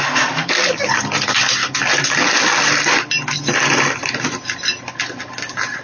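Marie biscuits snapped and crushed by hand into a stainless steel bowl, with crisp cracking and pieces clicking against the metal, mixed with the crinkle of the plastic biscuit packet. Busiest in the first few seconds, then thinning out.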